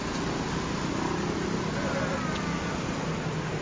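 Street-market bustle dominated by a motor scooter's engine running close by, over a steady hum of traffic and faint voices.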